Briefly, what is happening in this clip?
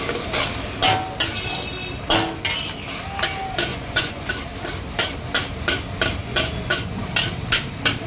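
Metal spatula scraping and striking a large metal wok as masala rice is stirred and tossed, over a steady sizzle of frying.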